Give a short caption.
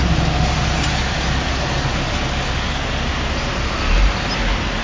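Road traffic.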